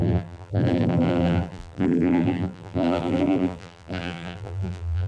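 Whippet play-growling over a soft toy: a run of four or five growls, each up to about a second long with short breaks between, the last one short and weaker.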